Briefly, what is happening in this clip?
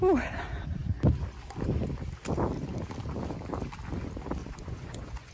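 Wind buffeting a handheld phone's microphone, with rumble and knocks from the phone jostling while its holder runs.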